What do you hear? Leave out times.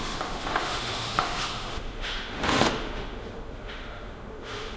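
Fabric rustling and crackling.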